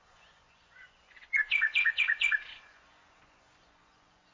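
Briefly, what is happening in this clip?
Quick series of bird-like chirps.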